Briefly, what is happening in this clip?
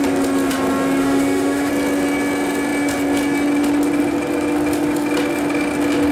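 Silver Crest BLW-02 1500-watt blender grinding a glass bottle to powder. The motor runs steadily, its whine rising slowly in pitch, over a harsh grinding and rattling of glass in the jar.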